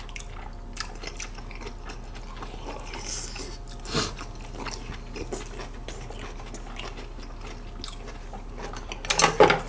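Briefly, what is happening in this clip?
Close-miked chewing of thick chunks of smoked pork belly: soft wet mouth sounds with scattered short clicks of chopsticks and dishes over a steady low hum.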